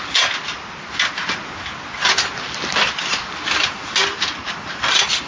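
Small folding metal camp stove being unfolded and its panels clicked into place by hand: a string of about six sharp metallic clicks and clanks, the loudest near the start and about four seconds in.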